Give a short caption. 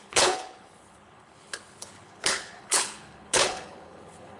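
Craftsman brushless cordless drill driving screws into the door lock's latch plate.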